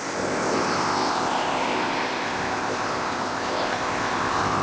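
Hiroshima tram, car 653, running past on street track: a steady rolling noise mixed with road traffic, fading in at the start.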